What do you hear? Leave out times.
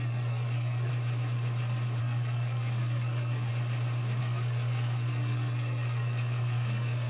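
Metal lathe running steadily under power feed, the motor and gear train giving a constant hum while the chuck spins a workpiece during a truing cut.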